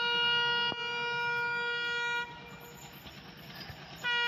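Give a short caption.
Indian Railways passenger train locomotive sounding its horn as it approaches.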